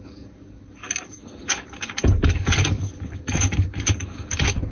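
Clicks and knocks of hard plastic and metal as a Makita DDF486 cordless drill and its clamp-on side handle are handled, starting about a second in, with the loudest knock a little past two seconds in.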